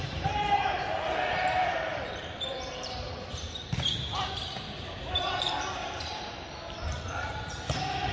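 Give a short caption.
Volleyball in a large echoing gym: players' shouts and calls, with a ball bouncing and being struck on the hardwood court several times.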